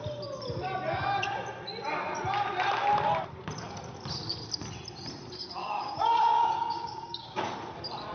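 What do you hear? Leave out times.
A basketball dribbled and bouncing on a hardwood gym floor amid players' shouts and calls.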